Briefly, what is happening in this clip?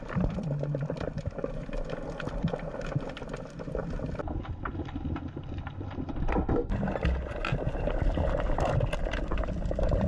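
Underwater ambience picked up by a submerged camera.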